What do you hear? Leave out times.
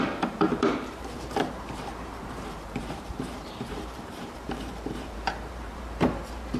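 Screwdriver driving the screws of a plastic air-filter housing lid in a car's engine bay: irregular small clicks and taps.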